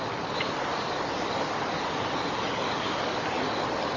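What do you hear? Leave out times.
Steady outdoor background noise, a low even hiss and rumble.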